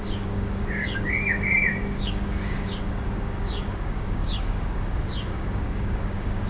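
Small songbird calling: a short high chirp repeated about once a second, with a brief warbling phrase about a second in, over a steady low hum.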